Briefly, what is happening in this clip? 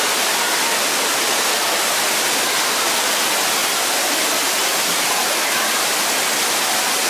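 Steady rush of moving water from a river rapids ride's flowing channel and waterfall.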